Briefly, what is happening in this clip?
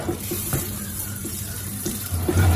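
Butter sizzling as it melts in a hot nonstick frying pan, pushed about with a spatula.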